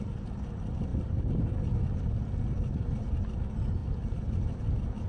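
Wind rumbling on the microphone of a bicycle in motion, mixed with road noise: an uneven low rumble with no clear tone or sudden sound.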